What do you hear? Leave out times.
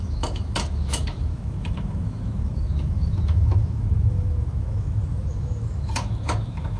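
Spanner working the rear axle nut of a motorcycle.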